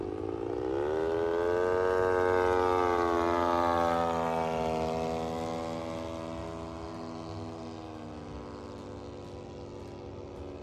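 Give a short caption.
Propeller engines of radio-controlled scale biplanes flying aerobatics.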